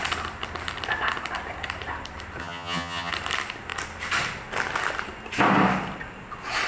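Plastic bag crinkling and crackling as chili is shaken from it into a plastic cup, with many quick small rustles. A loud sudden sound comes about five and a half seconds in.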